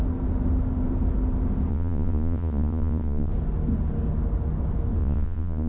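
A car driving, heard from inside the cabin: a steady low rumble of engine and road noise, with the engine note dropping to a lower pitch about three seconds in.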